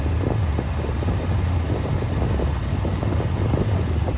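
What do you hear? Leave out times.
Wind buffeting the microphone over a steady low road rumble from a vehicle moving along a brick-paved road.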